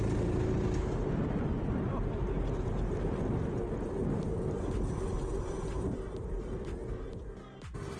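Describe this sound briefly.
Harbor Freight Predator 420cc single-cylinder engine on a homemade bar stool kart, running under throttle with its engine speed rising and falling as the kart is ridden.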